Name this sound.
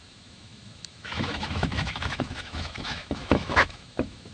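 dog paws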